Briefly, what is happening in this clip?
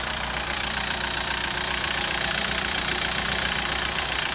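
Kubota M7040 tractor's four-cylinder diesel engine idling steadily.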